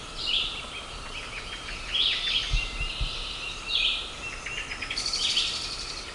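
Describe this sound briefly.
Several songbirds singing in woodland, short chirping phrases one after another, some overlapping, over a faint steady high hum.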